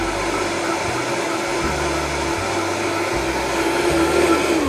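Vitamix blender running at high speed, blending fresh coconut meat and coconut water into coconut milk: a steady whirr with a humming tone, which drops in pitch near the end as the motor is switched off and winds down.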